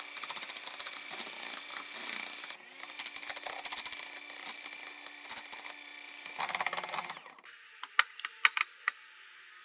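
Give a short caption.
A glass bowl thumps down and plastic cling film crinkles as it is handled.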